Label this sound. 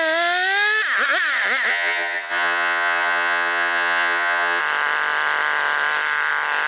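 chainsaw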